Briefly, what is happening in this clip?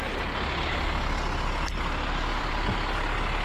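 Garbage truck at work, its engine running throughout.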